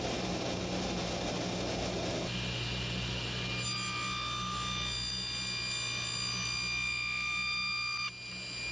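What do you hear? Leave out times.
Table saw running with a steady motor hum.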